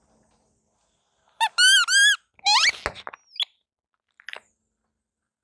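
Rubber ducks squeaking as a car tyre rolls over and squeezes them: three quick squeaks about one and a half seconds in, then a longer rising squeak, followed by a few short, fainter squeaks.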